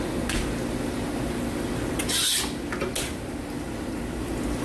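Kitchen knife working on a white plastic cutting board while filleting and skinning a fish: a sharp knock about half a second in, a short rasping scrape near the middle, then another knock. A steady low hum runs underneath.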